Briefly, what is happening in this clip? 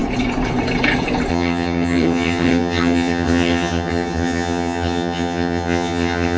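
Magnetic stirring hot plates running with a steady hum as stir bars swirl the nutrient agar liquid in the glass flasks.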